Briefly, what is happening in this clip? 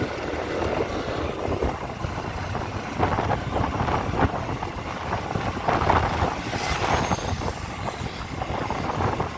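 Road traffic noise of motor vehicles, running on steadily with irregular louder swells and knocks.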